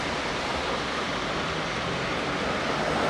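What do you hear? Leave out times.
Street traffic on wet asphalt: vehicle engines and a steady hiss of tyres on the wet road as an ambulance and other vehicles drive past.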